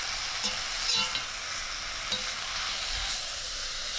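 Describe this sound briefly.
Onions with spices, and later marinated chicken pieces, sizzling and frying in oil in a black kadai, with a metal spoon stirring and scraping and now and then clicking against the pan.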